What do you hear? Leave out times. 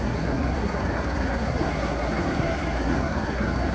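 Inclined vibrating screen running empty on a vibration test: a steady, loud mechanical hum with a fast, dense rattle from the vibrating deck.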